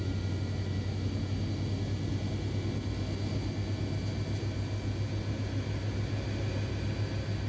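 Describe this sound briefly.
Cabin noise at the back of a McDonnell Douglas MD-88 taxiing on its left aft-mounted engine alone: a steady low drone with a few faint high whines above it.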